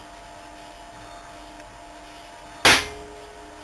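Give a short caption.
A Ford vane-type power steering pump housing is knocked against a steel bench vise to free its internal parts, giving four sharp metal knocks.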